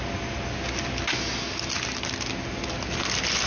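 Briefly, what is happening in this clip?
Plastic-wrapped packs of dry stick noodles handled and set on a steel weighing scale: the film crinkles and the dry noodles rustle.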